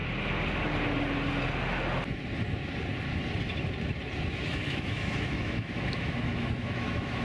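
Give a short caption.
Open-top classic Chevrolet driving along, with steady engine, road and wind noise.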